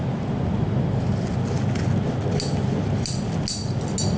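Kitchen scissors snipping thin sheets of edible oblate film, a handful of short sharp snips mostly in the second half, over a steady low background hum.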